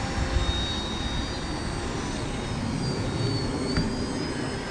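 E-flite Edge 540 QQ electric aerobatic RC plane in flight: the high, thin whine of its electric motor and propeller, sliding slowly down in pitch and rising again near the end.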